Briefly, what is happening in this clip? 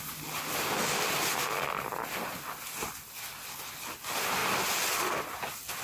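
Gloved hands squeezing sponges loaded with suds: wet squelching and crackling foam.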